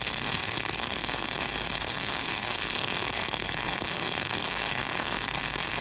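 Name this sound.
welding arc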